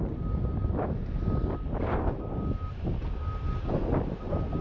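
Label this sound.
backup alarm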